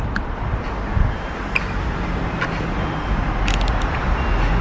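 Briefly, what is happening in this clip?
Rumbling road noise of an electric scooter rolling over cobblestone paving, with a few sharp rattles and city traffic behind.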